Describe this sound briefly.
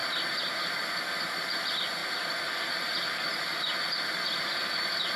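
Burlington Northern diesel locomotives idling in a rail yard: a steady engine hum.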